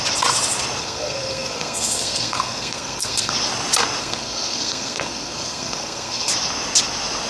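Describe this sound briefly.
Tennis balls struck by rackets and bouncing on the court: sharp knocks at irregular intervals, some in quick pairs. Under them runs the steady high drone of insects.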